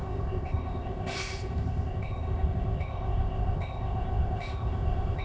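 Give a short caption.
Air horn of Canadian National diesel locomotives sounding a chord.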